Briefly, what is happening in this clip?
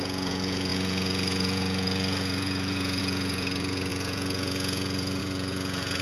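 Gas engine of a self-propelled walk-behind lawn mower running steadily at constant speed while the mower works as a snow plow.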